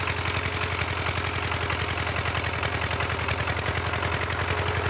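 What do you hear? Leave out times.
Skaut walk-behind tractor's engine running steadily while pulling a plough through the field.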